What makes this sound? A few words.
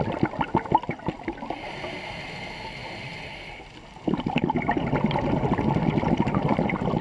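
scuba regulator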